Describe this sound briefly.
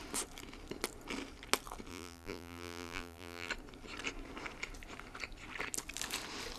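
A person chewing toasted bread close to the microphone: irregular crisp crunches and mouth sounds.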